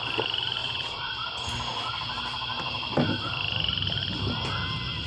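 A background chorus of calling animals: rapid pulsed trills and evenly pulsed croaking calls repeating over a steady high hum. A single sharp knock comes a little over three seconds in.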